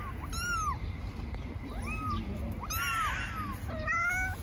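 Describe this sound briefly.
Young kittens meowing over and over.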